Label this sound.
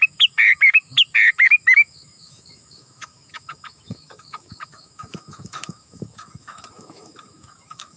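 songbird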